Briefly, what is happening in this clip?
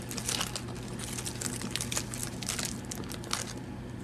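Irregular soft crinkles and crackles close to the microphone, from handling and eating a chocolate-coated Marinela Gansito snack cake and its plastic wrapper, over a low steady hum.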